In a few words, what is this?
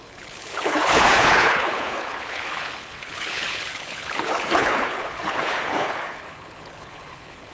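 waves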